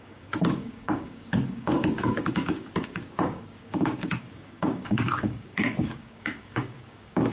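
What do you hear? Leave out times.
Silicone spatula stirring eggs into thick melted-chocolate batter in a glass bowl, knocking and scraping against the glass in irregular clusters of clicks and taps.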